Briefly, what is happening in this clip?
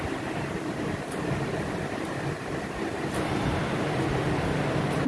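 Beagle licking ice cream out of a stainless steel bowl.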